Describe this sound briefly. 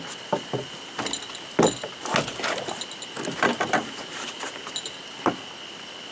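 Scattered sharp knocks and clicks, with short bursts of splashing and dripping water, as a small flathead catfish is landed and handled on a wooden dock.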